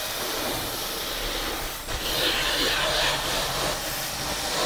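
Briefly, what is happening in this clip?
Cordless drill spinning a bristle scrub brush over a car headliner board: a steady scratchy hiss as the brush scours off the old foam layer that has crumbled and let go of the fabric.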